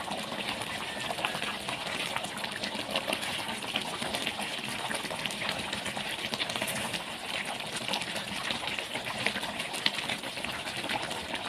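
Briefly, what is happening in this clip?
Thick curry sauce bubbling steadily at a simmer in a stainless steel pan, a dense run of small pops.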